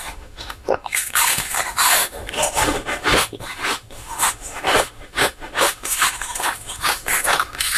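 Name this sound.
ice chewing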